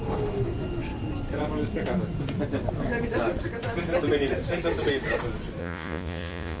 near Skytower, Wroclaw, Polen - Two Tramstops
Two tramstops direction downtown in beautiful Wroclaw, lat at night; machine & human voices talking on mobiles & chatting make the densest of timbre folds. "H2"
województwo dolnośląskie, Polska, European Union, 18 May, ~22:00